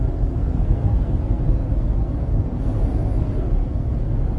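Steady low rumble of engine and road noise inside the cab of a truck driving along at speed.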